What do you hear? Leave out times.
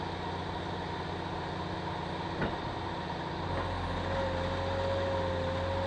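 Caterpillar 336E excavator's six-cylinder C9.3 diesel running under hydraulic load as the bucket and boom are worked and the upper structure swings.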